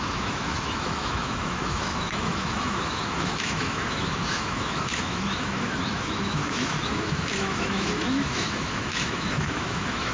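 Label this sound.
insect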